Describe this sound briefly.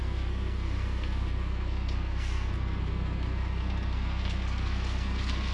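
Scania R380 truck's diesel engine running steadily while the Schwarzmüller tipper body is raised hydraulically.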